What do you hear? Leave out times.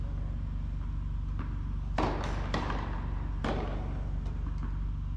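Tennis ball bouncing on a hard court and being struck by rackets: single sharp knocks spread irregularly.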